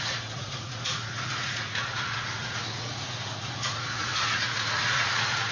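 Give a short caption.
Tyco HO-scale slot cars lapping the track: the whir and rattle of their small electric motors and gears on the plastic track.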